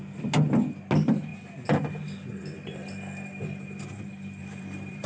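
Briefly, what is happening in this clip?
Single-door Sanyo refrigerator's compressor running with a steady low hum after a refrigerant recharge, the freezer already cold.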